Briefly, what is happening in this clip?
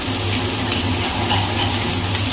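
Corn kernels and vegetables gently sizzling in a pan over a medium flame: a soft, even frying hiss with sparse small crackles over a steady low hum.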